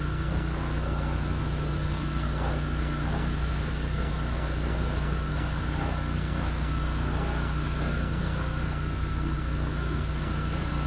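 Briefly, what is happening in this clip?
Gas pressure washer's small engine running at a steady speed, with the steady hiss of the water spray over it.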